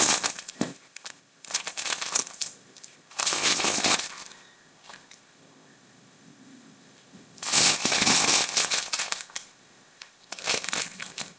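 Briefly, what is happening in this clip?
Glossy plastic cookie bag crinkling in bursts as it is handled and turned over.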